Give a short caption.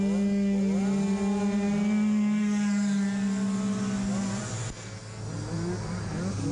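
Several tuned 50cc two-stroke off-road scooter engines revving hard as they race.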